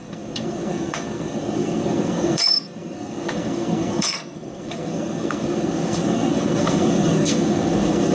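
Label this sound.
hammer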